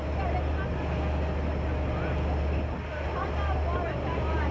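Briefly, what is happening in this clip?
Motorboat underway at speed: the engine running with a steady low hum while water rushes along the hull.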